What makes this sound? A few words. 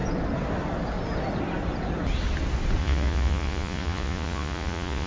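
outdoor ambience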